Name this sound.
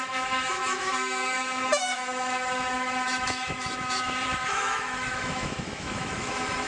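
air horn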